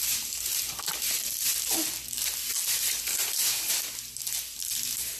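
A small toy wrapper being crinkled and torn open by hand: irregular crackling and rustling with short, sharper tearing sounds scattered throughout.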